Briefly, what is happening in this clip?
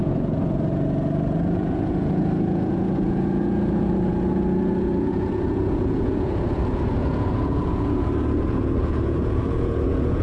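Go-kart engine of a Birel N35 rental kart running under load.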